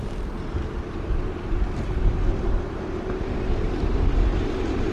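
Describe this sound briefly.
Several Honda cadet kart engines, small single-cylinder four-strokes, droning as the karts race past.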